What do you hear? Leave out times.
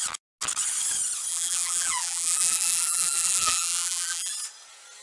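Corded circular saw with a wood blade mounted backwards, cutting through a stack of six corrugated metal roofing sheets.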